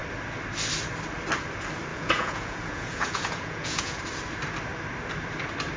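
A paper sheet sliding against plastic as it is pulled out and a fresh sheet slipped in, two short swishes about a second and four seconds in. Light clicks of LEGO plastic parts as the hinged frame is lifted and set back, the sharpest about two seconds in.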